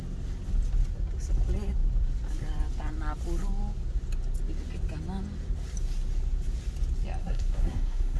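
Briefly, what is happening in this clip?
Low, steady rumble of a car driving slowly over a rough, rutted dirt and gravel track, heard from inside the cabin, with faint voices at times.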